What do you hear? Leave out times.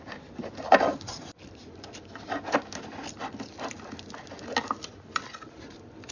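Small hard plastic toy piece being handled on a table.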